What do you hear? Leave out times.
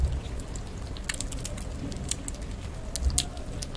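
Kittens eating soft food from a plate: faint, irregular lapping and chewing clicks.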